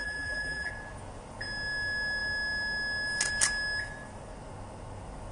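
Electrical test station's beeper sounding a steady high tone, first briefly and then for about two and a half seconds, while a high-voltage insulation (hi-pot) test runs. Two sharp clicks come just before the second tone stops.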